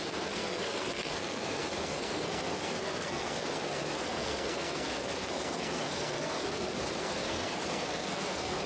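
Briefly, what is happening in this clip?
Heavy rain falling on paving and plants, a steady, even hiss of water.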